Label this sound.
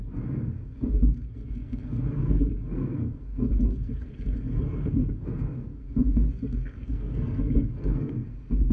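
rowing shell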